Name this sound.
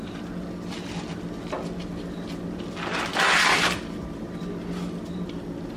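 plastic wrap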